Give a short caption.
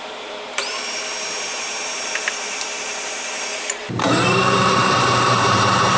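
Small electric motor running steadily, the milling machine's table power feed carrying the clamped tailstock under a dial test indicator.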